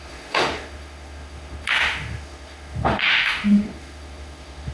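Snooker balls: a sharp click as the cue tip strikes the cue ball, then about a second and a half later a second sharp click as the cue ball hits the pack of reds. A rougher, softer sound follows about three seconds in.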